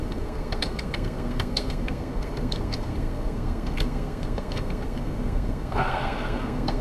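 Irregular single keypresses on a computer keyboard while BIOS boot menus are navigated, with a short tone about six seconds in.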